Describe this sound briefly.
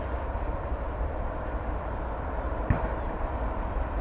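Steady low rumble and distant jet engine noise of an airliner rolling out on the runway after landing. A few sharp clicks break through.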